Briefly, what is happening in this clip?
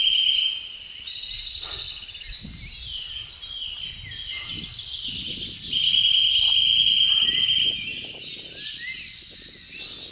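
Woodland birdsong from several birds at once.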